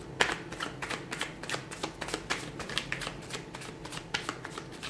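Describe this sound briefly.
A deck of tarot cards being hand-shuffled.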